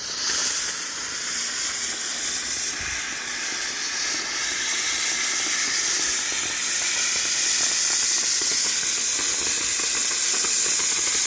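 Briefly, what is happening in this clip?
A Vesuvius cone fountain firework burning.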